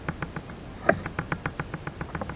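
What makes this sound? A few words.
clicks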